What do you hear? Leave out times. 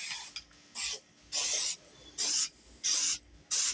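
Aerosol spray paint can spraying in a string of short hissing bursts.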